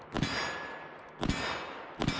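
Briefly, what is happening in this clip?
A few light metallic clicks as cartridges go into the cylinder of a Kimber K6s .357 Magnum revolver.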